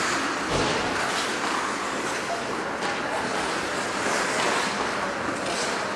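Ice hockey rink ambience: a steady wash of skates scraping the ice and voices in the stands, with a low knock about a second in.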